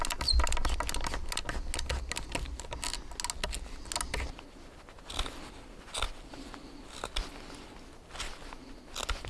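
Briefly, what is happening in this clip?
Hand-turned Lewis auger bit boring into a wooden pole, a dense, rapid crackle of the bit cutting through the wood fibres.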